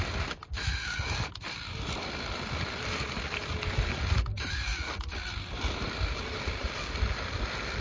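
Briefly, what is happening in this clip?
Small electric gear motor and gearbox of a homemade remote-control model tractor whining and grinding as it strains to pull a loaded trolley through loose sand. It stops and starts again many times as it is driven back and forth to cut a track, its wheels digging in.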